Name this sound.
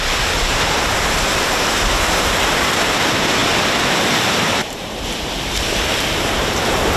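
ocean waves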